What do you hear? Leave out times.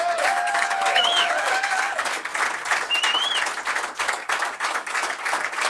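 Audience applauding steadily, a dense sustained round of clapping.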